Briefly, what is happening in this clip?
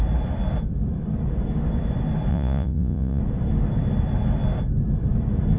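Dark ambient intro soundscape.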